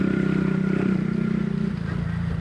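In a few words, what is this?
motorcycle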